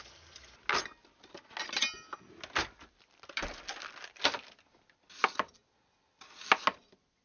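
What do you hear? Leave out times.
Cooking prep at a small sink and counter.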